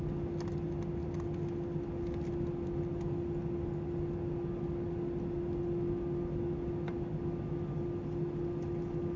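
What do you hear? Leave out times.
Airbus A320 cabin noise during taxi after landing: the steady hum of the engines at taxi idle and the cabin air, with one strong steady tone running through it.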